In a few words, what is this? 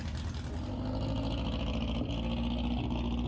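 car engine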